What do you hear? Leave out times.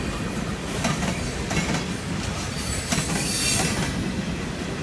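Freight train of covered hoppers, tank cars and boxcars rolling past close by: a steady rumble with the clack of wheels over the rail joints.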